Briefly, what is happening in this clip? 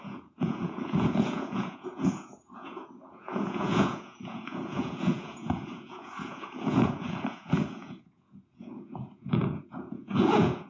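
A rolled canvas swag (Darche AD Swag 1100) being lifted and stuffed into its nylon carry bag: irregular bursts of fabric rustling and scraping, with dull knocks as the heavy roll is handled.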